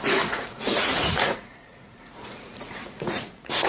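Three short bursts of rustling and scuffing, the loudest near the end.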